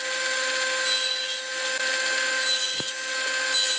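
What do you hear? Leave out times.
A stationary woodworking machine runs with a steady whine while a pine workpiece is fed through it.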